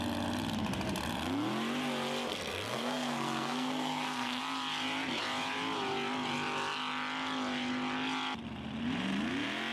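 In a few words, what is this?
truck engine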